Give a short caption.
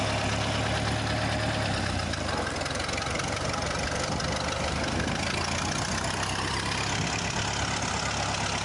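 Model T Ford four-cylinder engine on a homemade tractor running steadily under load, pulling a walking plow through the soil.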